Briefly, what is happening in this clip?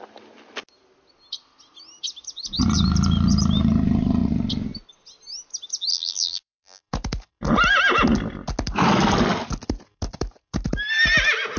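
A series of separate animal calls with short pauses between them.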